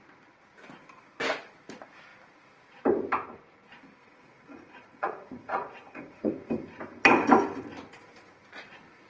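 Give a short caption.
Cast fixed steady being handled and set down onto the lathe bed's ways: a series of irregular metal clunks and clanks.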